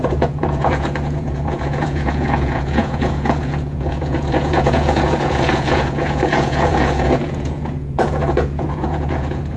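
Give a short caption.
Boar-bristle shaving brush whisking and swirling Williams mug soap lather in a mug, a soft continuous wet scratching and patter as dense lather is built up, with a couple of light knocks of the brush against the mug.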